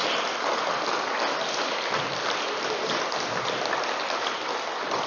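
Crowd noise of a large roomful of students getting to their feet: a steady rustle and shuffle with faint chatter.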